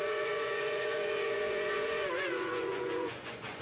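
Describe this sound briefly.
Narrow-gauge K-28 steam locomotive working with rapid, even exhaust chuffs.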